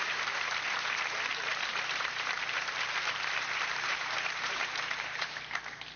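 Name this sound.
applause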